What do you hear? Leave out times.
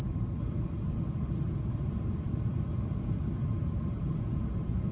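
Steady low rumble inside the cabin of a Boeing 737-800 descending on approach with its flaps extended: CFM56-7B engine noise and rushing airflow, heard from a window seat.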